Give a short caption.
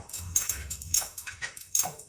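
Hands working eggplant slices into thick gram-flour batter in a steel bowl.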